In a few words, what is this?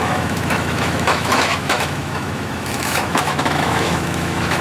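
wood shear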